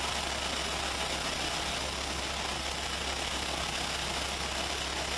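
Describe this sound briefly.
Diamond HK36 Super Dimona motor glider's piston engine and propeller running steadily, an even drone with no change in pitch or level.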